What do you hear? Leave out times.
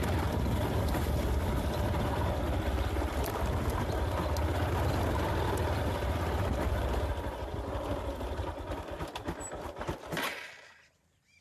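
Small motorcycle engine running as it is ridden over rough pasture, with wind buffeting the microphone.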